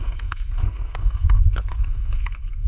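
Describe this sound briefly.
Shallow muddy creek water sloshing and splashing around a person wading in rubber boots, with many scattered small clicks and pops and a steady low rumble underneath.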